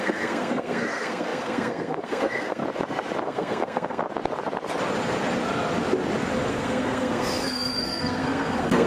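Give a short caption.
Deccan Queen express train's wheels running on the rails and across the points, loud clattering with squealing.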